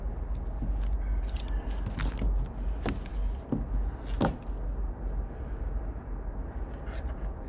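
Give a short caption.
Hands handling and sorting the loose wires of a motorcycle ATV wiring harness on a workbench, with scattered clicks and knocks over a steady low hum.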